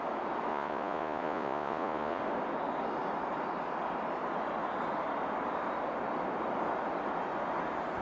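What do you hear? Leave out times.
Two-cylinder BR Standard Class 7 'Britannia' steam locomotive 70000 working hard as it climbs a gradient at a crawl, hauling a train, heard from a distance as a steady exhaust and running sound.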